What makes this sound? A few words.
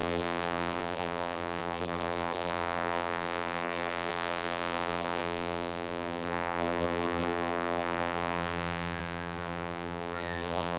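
ocean waves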